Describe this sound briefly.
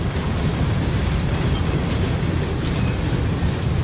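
Freight train boxcars rolling past at close range: a steady, loud rumble and clatter of steel wheels on the rails.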